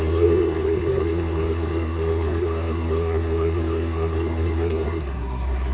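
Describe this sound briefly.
SkyTrak 10054 telehandler's diesel engine running under hydraulic load as the boom is extended and retracted, its speed stepping up and down.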